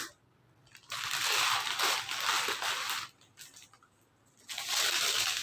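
Plastic grocery packets crinkling and rustling as they are handled. The sound comes in two stretches, the first about a second in and lasting about two seconds, the second starting near the end after a short pause.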